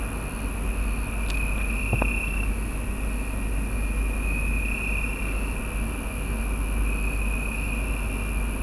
Sveti Ivan Dol, Buzet, Chorwacja - evening near brewary
evening ambience on a porch of a small house located near a brewery. the constant high pitched sound is sound of the brewery complex. (roland r-07)
Istarska županija, Hrvatska, September 2021